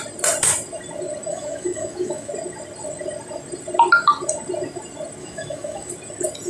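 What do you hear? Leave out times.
Scissors snipping open plastic seasoning sachets.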